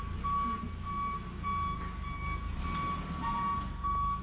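Forklift's reversing alarm beeping evenly, a little under twice a second, while the forklift backs up, over a low engine rumble.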